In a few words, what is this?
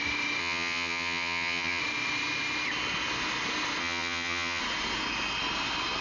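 blender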